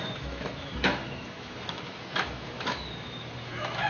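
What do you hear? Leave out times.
A few light clicks of clear plastic CD-case pieces being handled and snapped together.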